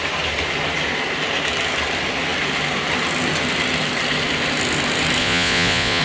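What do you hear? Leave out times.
Märklin H0 model passenger train running past on the layout: the wheels roll and click over the metal track, and the locomotive's electric motor runs. The model has no sound module, so this is its plain mechanical running noise.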